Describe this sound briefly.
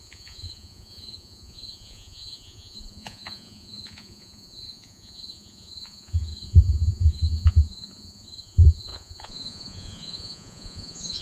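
Insects chirping in a steady, evenly pulsing high rhythm.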